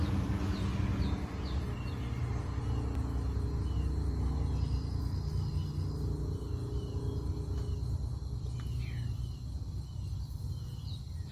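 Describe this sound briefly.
Outdoor background.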